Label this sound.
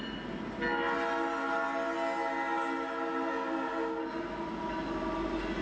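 train horn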